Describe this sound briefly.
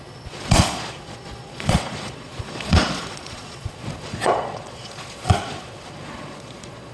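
A hand chisel chopping down into the corner of a rabbet in a wooden board.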